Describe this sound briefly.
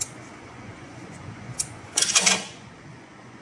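A few light clicks of scissors snipping thread.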